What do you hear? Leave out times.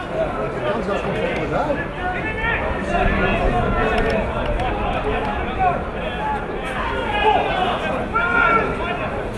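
Spectators chatting indistinctly close by.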